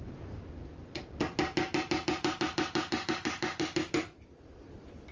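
A hammer driving the nails of a blue plastic nail-on electrical box into a wooden stud: a fast, even run of about twenty sharp, ringing blows, about six a second. The blows start about half a second in and stop about three and a half seconds in.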